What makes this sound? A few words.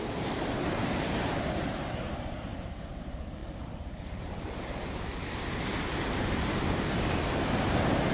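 ocean waves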